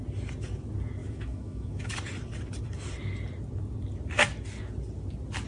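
A few faint taps and scratches on a plastic basket as a cat paws at a finger through its slats, the sharpest one about four and a half seconds in, over a low steady hum.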